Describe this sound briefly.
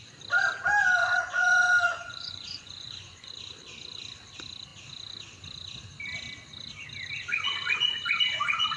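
Wild birds calling over a steady, high insect drone.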